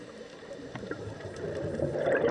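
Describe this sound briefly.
Underwater scuba bubbles.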